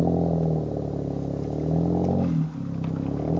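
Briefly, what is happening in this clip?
Ford Focus ST's exhaust through a Cobb aftermarket exhaust, picked up close behind the tailpipe. The engine revs up and falls back several times.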